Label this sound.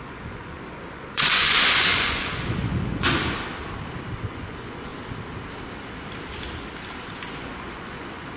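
air rifle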